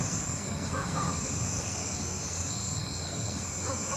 Soundscapes > Nature
Night Alley Ambience – Crickets and Distant Dogs (Goa)